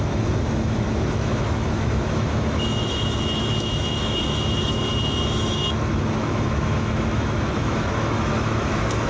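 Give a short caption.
Steady road and engine noise inside a car's cabin while driving at motorway speed.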